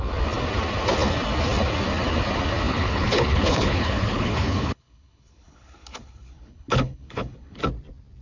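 Car's climate-control blower fan turned up high, a loud steady rush of air from the vents that cuts off suddenly about five seconds in. Two sharp clicks follow near the end.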